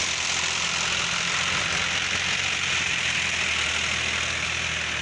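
Diesel engine of a Powertrac 439 tractor running steadily, with a strong steady hiss above the engine note, easing off slightly near the end.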